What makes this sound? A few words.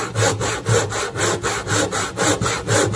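hand saw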